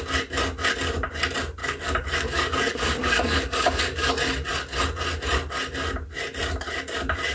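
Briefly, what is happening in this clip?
A hard sharpening stone rubbed in quick, steady strokes along the bevel of a steel scraper blade clamped in a wood-jawed vise, honing it to a finer edge after filing.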